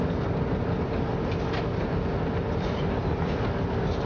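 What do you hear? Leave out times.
Train rolling steadily along the track, wheels clicking over rail joints, with a steady hum.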